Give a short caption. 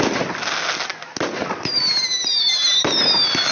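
Fireworks display: repeated sharp bangs of shells bursting all through.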